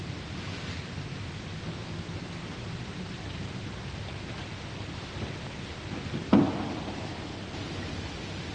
St. Sebastian, Ackerstraße, Berlin, Deutschland - St. Sebastian church, Ackerstraße, Berlin - Waiting for the mass
St. Sebastian church, Ackerstraße, Berlin - Waiting for the mass.
[I used an MD recorder with binaural microphones Soundman OKM II AVPOP A3]
Deutschland, European Union, 10 January 2006, ~17:00